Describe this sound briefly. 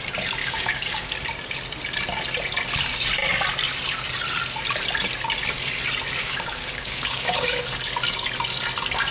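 Kitchen tap spraying into an aluminium pot in a stainless steel sink while chicken pieces are rinsed and rubbed by hand, water splashing and sloshing.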